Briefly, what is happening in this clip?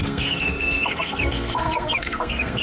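A flock of young chickens (Splash Ameraucana and silkie pullets) cheeping with many short, high peeps.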